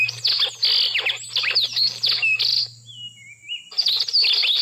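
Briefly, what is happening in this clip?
Oriental magpie-robin (kacer) singing in bursts of rapid, varied chirps and whistles packed with mimicked phrases.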